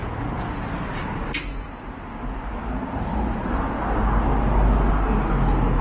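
City street traffic noise with vehicles passing. A deep low rumble swells about halfway through, and there is one sharp click a little under one and a half seconds in.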